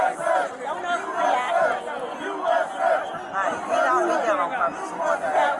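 A large crowd of many voices shouting over one another without a break.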